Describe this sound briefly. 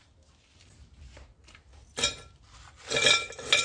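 Small crushed-stone gravel (pedrisco) poured by the handful into a terracotta pot, rattling and clinking against the clay in several bursts with quiet gaps between them. The gravel forms the drainage layer at the bottom of the pot before the potting soil goes in.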